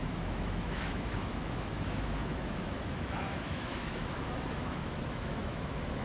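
Steady rushing roar of the swollen Teesta river in flood, with wind buffeting the microphone.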